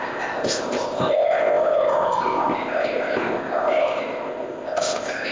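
Kickboxing bout heard in a large, echoing hall: a handful of sharp thuds from strikes landing and feet on the ring canvas, over voices calling out around the ring.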